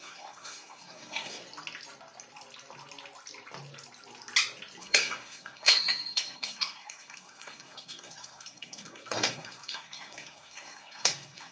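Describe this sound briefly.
Scattered sharp knocks and clicks, about a dozen at irregular intervals, as plastic water pipes and their fittings are handled and adjusted by hand against a tiled wall. A faint steady hiss runs underneath.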